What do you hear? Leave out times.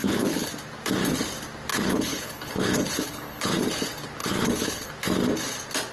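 Husqvarna 440 two-stroke chainsaw being pull-started again and again.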